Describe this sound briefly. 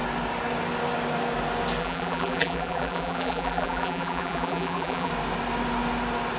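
Steady mechanical hum of a fan, with a few faint, short clicks.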